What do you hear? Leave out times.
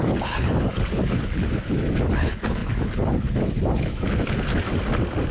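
Mountain bike riding noise on a GoPro.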